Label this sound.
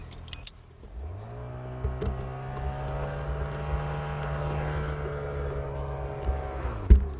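snowmobile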